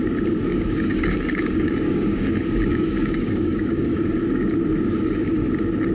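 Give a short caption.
Steady rush of wind and road noise from a road bike being ridden along a city street, picked up by a camera mounted on the bike, mostly a low rumble with an even level throughout.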